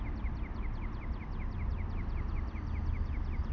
Pza. Legazpi, traffic
traffic lights, cars passing